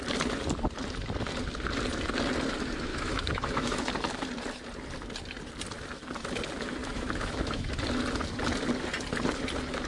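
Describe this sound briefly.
YT Capra enduro mountain bike ridden fast down a rocky downhill trail: tyres rolling over rock and dirt, with constant rattling and many sharp knocks as the bike hits rocks, and wind rumbling on the camera's microphone.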